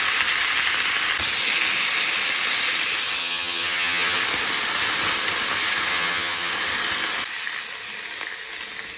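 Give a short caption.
Food frying in a hot pan.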